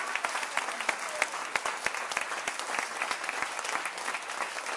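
Audience applauding, many people clapping at once with no let-up.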